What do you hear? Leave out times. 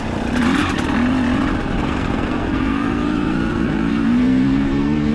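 Two-stroke enduro motorcycle engine running under way.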